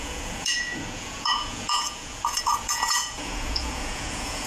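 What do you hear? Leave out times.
A spoon clinking against the rim of a container while a powder is spooned into a bowl of flour: a few scattered clinks.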